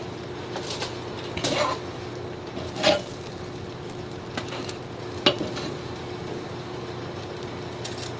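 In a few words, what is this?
grill tongs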